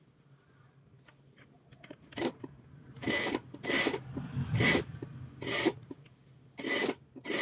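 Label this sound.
sewing machine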